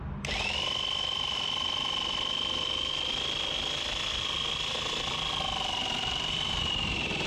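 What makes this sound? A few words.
power tool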